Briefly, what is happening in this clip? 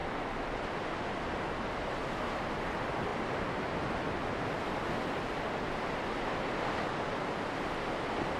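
Ocean surf breaking and washing up a sandy beach, a steady rushing hiss.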